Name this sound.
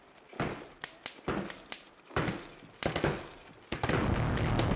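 bangs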